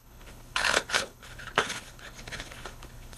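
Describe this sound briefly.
Scissors snipping short slits into white cardstock, a few separate cuts with paper rustling as the sheet is turned and handled.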